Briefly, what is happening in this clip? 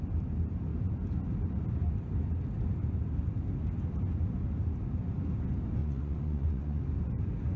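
Jet airliner cabin noise at a window seat over the wing: a steady, loud rumble of engines and airflow during descent with the flaps extended.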